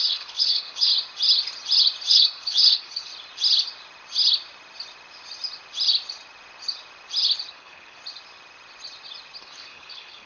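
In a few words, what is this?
bird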